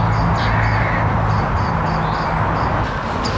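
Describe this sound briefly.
Birds calling across an open field.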